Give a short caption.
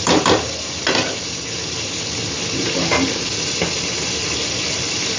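Fried rice sizzling in a wok as a metal spatula stirs and turns it: a steady frying hiss.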